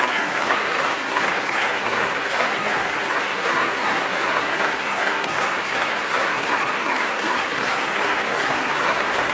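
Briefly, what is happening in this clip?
A large concert-hall audience applauding steadily, dense even clapping at one level.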